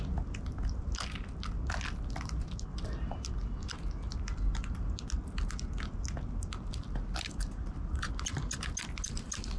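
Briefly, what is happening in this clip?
Eurasian tree sparrows pecking seed in a wooden feeding tray.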